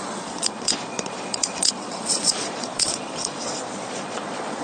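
About ten irregular sharp clicks and snaps in the first three and a half seconds, three of them much louder than the rest, then only a faint steady hiss.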